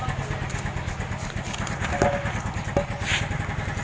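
A small motorcycle engine idling steadily, with two light knocks about two and three seconds in.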